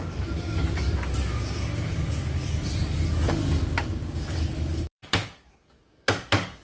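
A steady low rumble that breaks off abruptly about four and a half seconds in, followed by a few sharp knocks and clicks from hands handling the opened split air-conditioner indoor unit.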